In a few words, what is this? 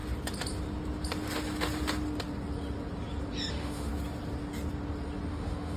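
kite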